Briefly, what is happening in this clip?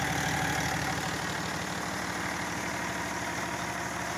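Detroit Series 60 12.7L inline-six turbodiesel engine running on a test run, a steady diesel clatter.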